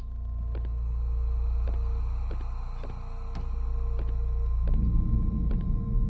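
Suspense film score: a deep, steady droning rumble with faint held tones and a regular ticking about every half second, a rougher low swell rising near the end.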